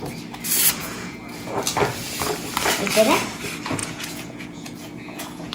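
Soft rustles and light taps of playing cards being handled and drawn from a hand at a wooden table, in short scattered bursts.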